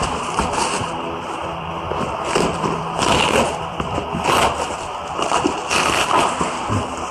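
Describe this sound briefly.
Cardboard shipping box being torn and pried open by hand.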